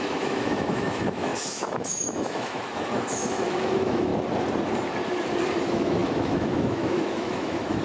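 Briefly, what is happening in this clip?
Nankai electric train running through a station at speed: the rumble of the cars and the clickety-clack of wheels over the rail joints.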